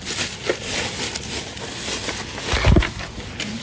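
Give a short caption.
Thin plastic shopping bag rustling and crinkling as it is handled.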